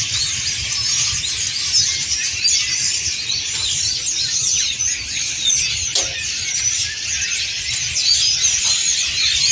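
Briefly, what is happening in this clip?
A huge flock of small birds calling all at once: a steady, dense din of squeaky, high-pitched chirps and chatter with no pauses.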